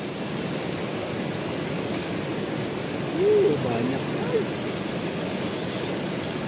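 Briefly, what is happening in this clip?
Sliced onions and chillies sizzling in a camping frying pan on a gas canister stove, over a steady hiss of rain and running river water. The bright sizzle drops away and comes back a few times.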